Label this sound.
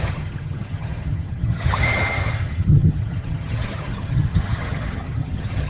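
sea waves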